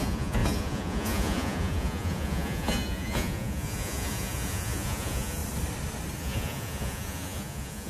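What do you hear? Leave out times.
Loaded freight wagons rolling past close by, their wheels clacking over rail joints with frequent sharp clanks and a few brief wheel squeals.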